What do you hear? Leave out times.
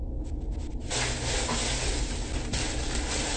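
Plastic grocery bags crinkling and rustling as they are pulled out of a cloth shopping bag and handled.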